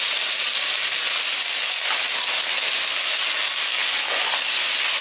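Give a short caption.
Chopped vegetables sizzling in hot oil in a steel pot while a spatula stirs them, with frequent irregular scrapes and taps of the spatula against the pot over a steady sizzle.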